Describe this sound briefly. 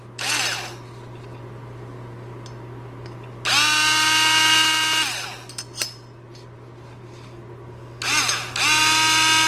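Electric screwdriver backing out the cylinder head screws of a small nitro engine.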